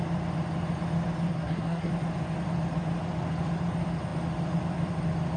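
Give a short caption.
Scania L94UB Wright Solar single-deck bus heard from inside the saloon while under way: its rear-mounted Scania five-cylinder diesel gives a steady low drone, held at even revs, over constant road and tyre noise.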